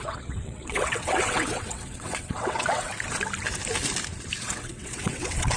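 Shallow water sloshing and trickling with small irregular splashes as hands pull clumps of water hyacinth through it.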